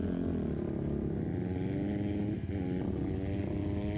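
Sport ATV engine running hard under acceleration. Its pitch climbs, dips briefly about two and a half seconds in, then climbs again.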